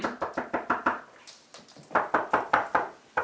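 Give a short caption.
Rapid, hard knocking on a front door in five quick bursts of strokes, with short pauses between the bursts.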